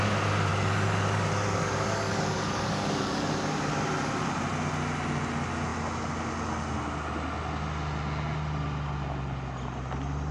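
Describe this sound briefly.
Loaded Tata tipper truck's diesel engine running as it drives by on a dirt track, with tyre and body noise.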